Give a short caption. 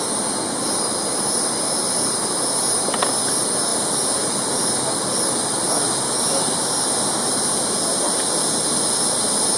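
Insects calling steadily in the background, a high pulsing trill over a faint even hiss.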